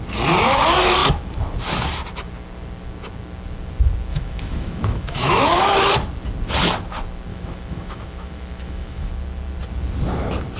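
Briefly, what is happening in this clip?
Grid lines being drawn along a ruler across a stretched canvas.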